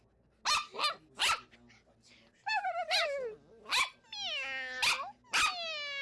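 Small dog barking in sharp, short barks, about six in all, with long high drawn-out calls that waver and glide in pitch between them.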